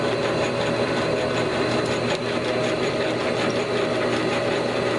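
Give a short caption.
Enco 9x20 benchtop metal lathe running at a steady speed, its motor and gear train giving a steady mechanical hum with several steady tones, while a turning tool cuts a shoulder on small round bar stock.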